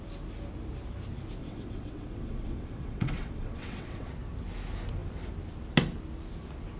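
A plastic drink-mix canister being handled, with light rubbing of skin against its sides. It is set down on the table with a soft knock about two and a half seconds in, and a sharp click about five and a half seconds in is the loudest sound.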